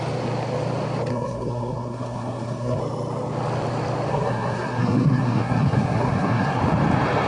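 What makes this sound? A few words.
traffic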